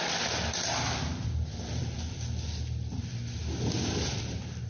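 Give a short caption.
Packing tape being pulled off its roll and wound around a large cardboard box.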